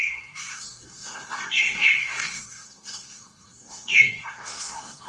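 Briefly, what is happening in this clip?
A bird calling over and over.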